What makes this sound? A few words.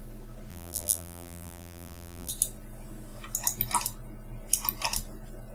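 computer mouse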